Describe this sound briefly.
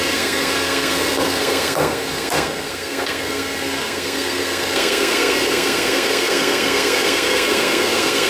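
Steady whirring of a CNC milling machine.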